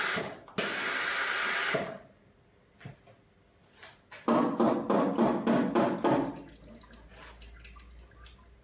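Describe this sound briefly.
Steam wand of a Reneka Viva S espresso machine purged in the open.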